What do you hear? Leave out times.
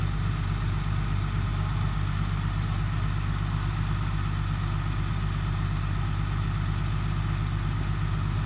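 Heavy construction machine's engine running steadily at even revs: a continuous low drone that doesn't rise or fall.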